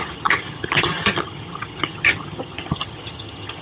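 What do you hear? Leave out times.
Cats eating dry kibble from bowls: faint, irregular crunching and clicking as the pieces are chewed.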